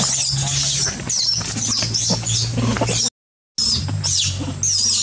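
High-pitched animal calls: repeated short chirps and squeals that rise and fall in pitch, over a steady low hum, broken by a brief total silence a little past three seconds in.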